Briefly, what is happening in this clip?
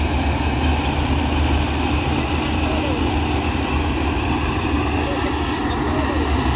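Crawler rice combine harvester running steadily as it cuts paddy: a constant low engine drone.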